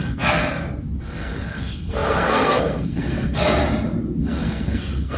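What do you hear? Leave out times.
Hard, rhythmic breathing from exertion during a set of weight-lifting reps.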